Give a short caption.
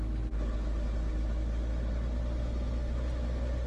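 A truck's engine running as it drives along a dirt road, heard from the open cargo bed: a loud, steady low rumble.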